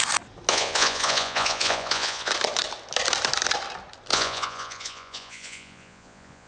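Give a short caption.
Car tyre rolling over a row of brittle plastic plates, cracking and crunching them, with shards snapping and clinking.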